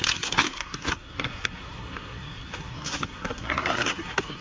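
Plastic bakery bags crinkling and rustling in clusters of short crackles as packages of bread are handled, over a low steady hum.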